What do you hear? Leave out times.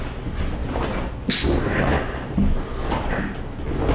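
Karate side kicks thrown in silence.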